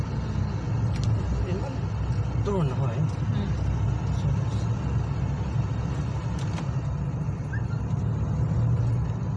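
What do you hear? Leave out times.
Car interior noise while driving: a steady low rumble of engine and tyres on the road, heard from inside the cabin.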